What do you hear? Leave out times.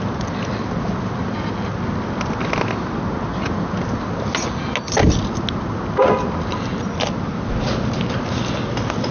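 Camera handling noise: rustling and rubbing against clothing over a steady low background hum.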